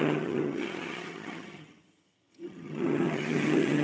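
Plastic chair dragged across a marble floor, its legs scraping in two long pushes of about two seconds each.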